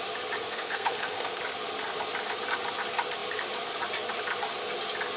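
Metal lathe running while a threading die held in a die holder against the tailstock cuts a thread on a steel rod: a steady machine hum with a thin high whine and a continuous crackle of small ticks from the cutting.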